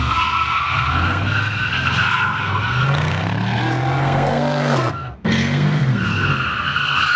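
Chevrolet Camaro drifting: tyres squealing steadily while the engine revs climb and fall. The sound breaks off for an instant about five seconds in, then the engine and tyre squeal pick up again.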